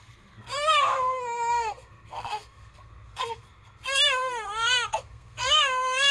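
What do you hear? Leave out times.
Newborn baby crying.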